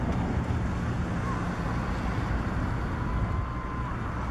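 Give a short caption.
Steady low background rumble of distant traffic.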